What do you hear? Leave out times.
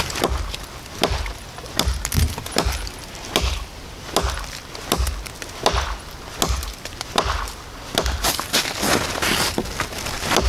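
Chopping into a pine log with a Reapr Tac Bowie knife.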